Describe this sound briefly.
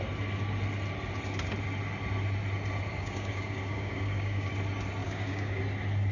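Coin-operated kiddie ride car running, a steady low engine-like hum that stays level throughout.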